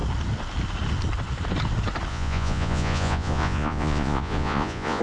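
Mountain bike going down a steep, rough trail: tyres rumbling and the bike rattling and clattering over the ground, with wind buffeting the microphone.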